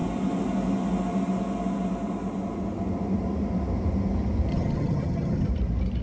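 Steady, dense low mechanical drone with a strong low hum, a sound-design machine rumble.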